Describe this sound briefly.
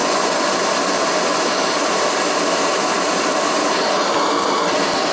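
Steady, even background hiss with no distinct events.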